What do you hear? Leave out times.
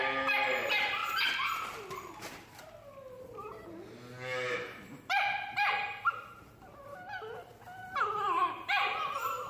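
Puppies yelping and whining as they play-fight.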